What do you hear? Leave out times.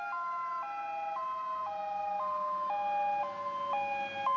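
Fire engine's two-tone siren alternating between a high and a low note.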